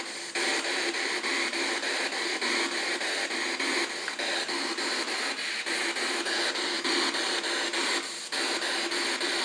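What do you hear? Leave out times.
P-SB7 Spirit Box radio scanning through FM stations, played through an external speaker: a steady hiss of radio static, with a few brief dips where the sound drops out.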